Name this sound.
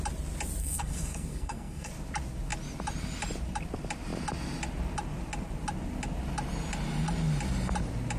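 turn signal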